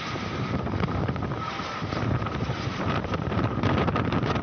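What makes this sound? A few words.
wind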